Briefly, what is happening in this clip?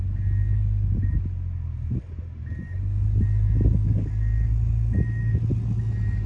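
A vehicle's engine running with a low rumble.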